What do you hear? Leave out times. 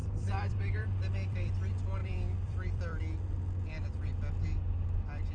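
Steady in-cabin drone of a 1995 Mazda Miata's turbocharged 1.8-litre four-cylinder while driving, holding a constant engine speed.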